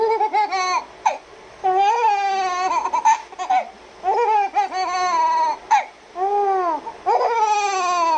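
Baby squealing and laughing: a string of about seven high, drawn-out squeals, many sliding down in pitch.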